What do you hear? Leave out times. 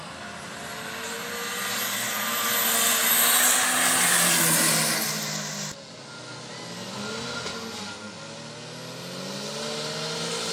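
Drag-racing vehicles accelerating hard in several edited-together runs, their engines climbing in pitch and dropping back at each gear change, with abrupt cuts between runs.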